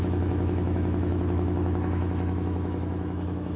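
An engine running steadily with a low, even drone.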